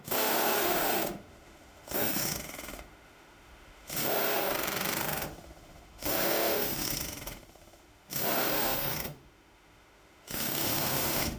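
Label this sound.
air chisel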